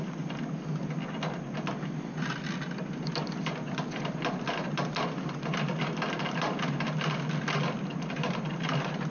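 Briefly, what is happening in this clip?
Scattered small clicks and rustles of hands handling and twisting fluorescent-ballast wires and wire connectors inside an opened ceiling light fixture, with a few sharper clicks, over a steady low hum.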